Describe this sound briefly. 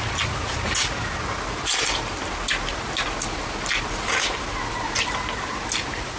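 A person eating shrimp by hand, close to the microphone. Irregular wet clicks and smacks of chewing are heard, with the small crackles of shrimp shells being peeled off with the fingers.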